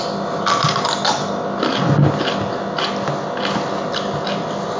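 Crunchy bites and chewing of fresh raw cucumber: a sharp crisp snap right at the start and several more crisp crunches about half a second in, then quieter chewing clicks. A loud dull thump about two seconds in is the loudest sound.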